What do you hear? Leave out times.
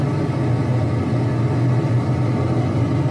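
Steady low hum of a ventilation fan running without change.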